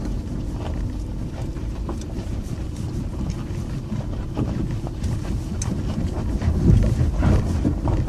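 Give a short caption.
Inside a car rolling down a steep gravel track: a steady low rumble of tyres on loose gravel and the engine.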